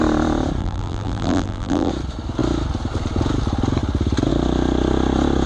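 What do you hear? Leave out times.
Dirt bike engine running while riding a trail, pulsing at low revs.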